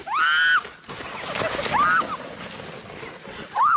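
Plastic sled sliding down packed snow, a steady rushing hiss, with a girl's high-pitched shriek about half a second in and shorter yelps in the middle and near the end.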